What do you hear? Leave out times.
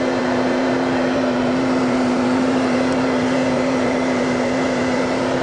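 Loud, steady whine of an electric motor blowing air.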